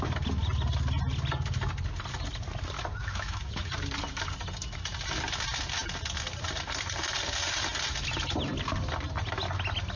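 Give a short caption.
Ducklings peeping and pecking at feed on the bottom of an aluminium basin, their bills and feet ticking on the metal. Feed grains are scattered into the basin a few times, pattering on the metal in louder hissy stretches.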